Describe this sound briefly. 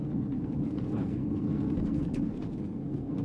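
A car driving on a gravel road, heard from inside the cabin.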